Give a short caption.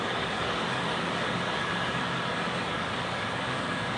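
Claas Lexion 770TT TerraTrac combine harvester running under load as it harvests wheat: a steady mechanical noise with a faint high whine.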